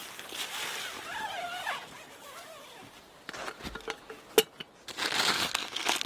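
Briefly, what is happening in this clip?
Tent fabric and camping gear being handled: rustling and crinkling in uneven bursts, a zipper pulled, and crunching steps in snow, with several sharp clicks.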